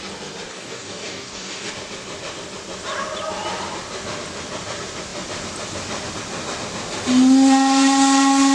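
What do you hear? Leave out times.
Steam locomotive whistle blown for a level crossing in long blasts.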